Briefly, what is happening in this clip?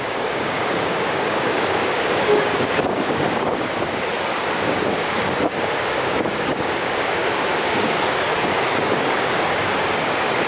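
Steady rushing of a large waterfall, the High Falls of the Genesee River, with some wind on the microphone.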